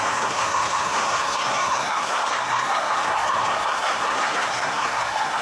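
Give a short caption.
Model railway trains running: a steady electric motor whir with rapid clicking of small wheels over the rail joints. It swells a little as a train passes close.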